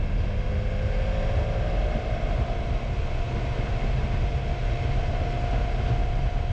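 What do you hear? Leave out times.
Motorcycle under way.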